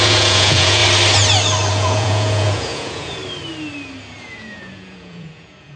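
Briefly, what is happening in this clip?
Makita slide miter saw motor running free at full speed, the loudest part.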